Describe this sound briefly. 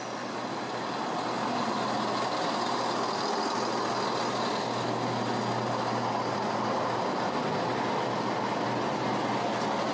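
Chiltern Railways Class 168 "Clubman" diesel multiple unit running in along the platform.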